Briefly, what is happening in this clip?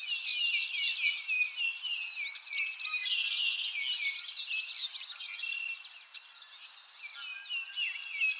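Dense chorus of many small songbirds chirping and trilling over one another, high-pitched.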